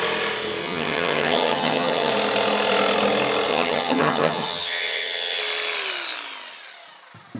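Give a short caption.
A cordless drill bores through OSB board in four short bursts, each with a high whine.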